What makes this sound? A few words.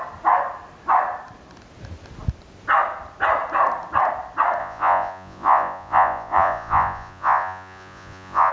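dog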